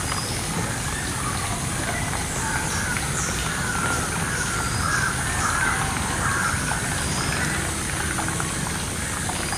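Birds calling over steady outdoor background noise, with a cluster of harsh, rasping calls in the middle of the stretch and faint high chirps.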